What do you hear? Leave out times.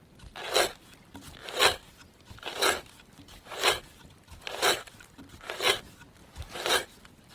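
Spiral auger bit boring by hand into a log.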